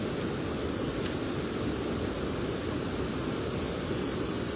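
Steady rush of a high river pouring over a low weir, a continuous low roar of water.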